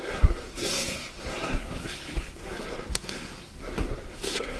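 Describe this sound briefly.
Mountain biker breathing hard in repeated gasps, with sharp knocks and rattles from the bike jolting over the rough, rooty trail.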